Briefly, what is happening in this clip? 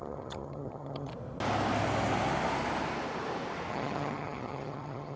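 Firefighting aircraft engines at a distance.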